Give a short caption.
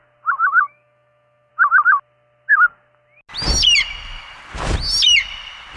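A run of different bird calls. It opens with two loud, drawn-out peacock calls.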